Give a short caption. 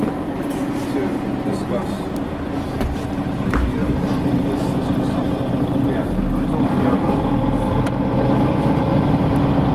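City bus running along a street, heard from inside.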